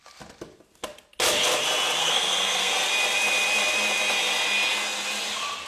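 A few short knocks, then a personal bullet-style blender runs for about four and a half seconds with a steady motor noise and a high whine, blending yogurt, blueberries and ice into a smoothie. It winds down near the end.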